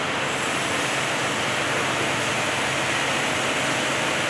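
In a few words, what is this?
machinery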